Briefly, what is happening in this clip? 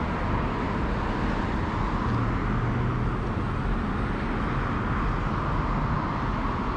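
City street traffic: cars running and passing at an intersection, a steady rumble of road noise.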